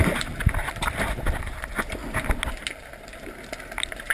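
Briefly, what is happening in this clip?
Muffled underwater gurgling and sloshing picked up by a snorkeler's hand-held camera.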